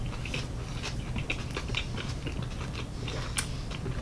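Close-up mouth sounds of chewing Peking duck wrapped in soft steamed buns with cucumber and scallion: a run of small, irregular wet clicks and smacks.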